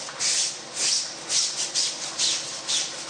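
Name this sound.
steam cleaner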